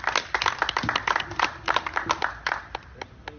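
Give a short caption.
Audience applauding.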